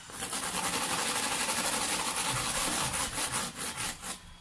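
Slotted plastic spatula rubbing and pressing over a flatbread in a frying pan: a steady rasping scrape made of many fine rapid ticks. It starts just after the beginning and stops abruptly a little after four seconds in.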